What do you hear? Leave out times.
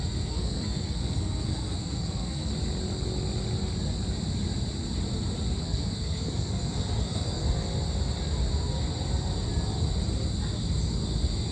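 Outdoor evening ambience: a steady, high insect chorus that does not break, over a low background rumble.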